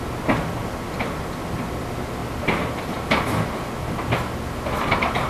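Cat pawing at a door, its claws making irregular light clicks and taps, more of them bunched together near the end.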